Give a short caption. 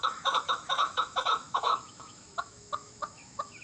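Chukar partridge calling.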